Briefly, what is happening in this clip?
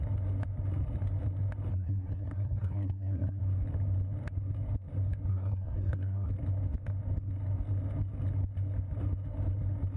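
Steady, loud, low rumble of a bicycle riding along a concrete path, picked up through the seat post by a GoPro camera in its housing.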